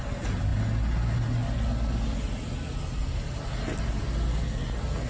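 2008 Chevrolet Silverado pickup's engine idling with a steady low rumble, along with the handling noise of a phone carried around the truck and a light tap about three and a half seconds in.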